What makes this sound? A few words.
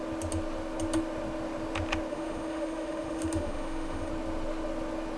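computer mouse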